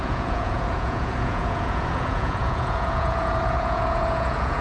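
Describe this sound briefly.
Tractor engines running steadily.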